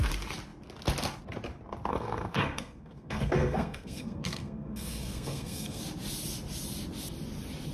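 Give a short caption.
A cloth wiping dust off the aluminium lid of a MacBook Air, a steady rubbing hiss that rises and falls with the strokes.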